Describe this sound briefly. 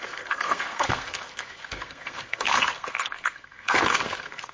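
Wire-mesh chicken pen gate pulled shut and latched.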